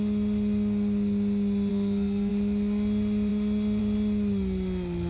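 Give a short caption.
SuperTigre G-51 two-stroke glow engine of an RC model plane, heard from on board, running at high rpm with a steady buzzing note.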